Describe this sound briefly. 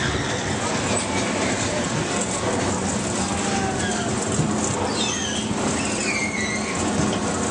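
Carnival ride running, heard from a rider's seat in its caged car: a continuous mechanical rumble and rattle with a steady hum underneath. Short high squeals come and go throughout.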